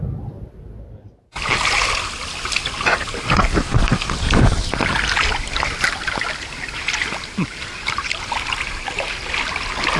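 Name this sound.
water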